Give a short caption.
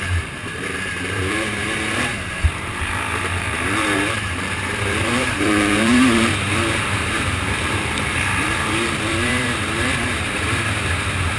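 Off-road vehicle engine running through a trail ride, its pitch rising and falling in quick waves as the throttle is opened and closed.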